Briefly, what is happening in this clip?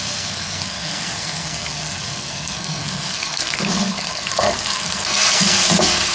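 Food sizzling in hot oil in a wok while a wooden spatula stirs it, with scattered knocks of the spatula against the pan.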